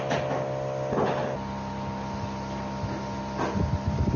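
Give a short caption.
Gravity-feed spray gun hissing as it sprays finish onto pine wood, over a steady machine hum, with a few short knocks or clicks.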